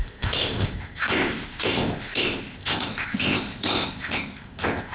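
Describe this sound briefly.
Tap shoes striking a hard floor.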